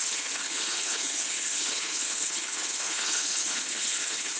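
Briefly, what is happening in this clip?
Belt grinder running steadily with a high hiss as a steel graver blank is ground against the abrasive belt, throwing sparks.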